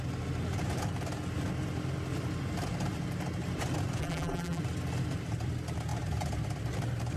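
Auto-rickshaw engine running steadily as it drives along, heard from the open passenger cabin with road noise.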